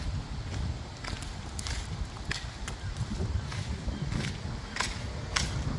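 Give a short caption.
Footsteps on rough tarmac and concrete.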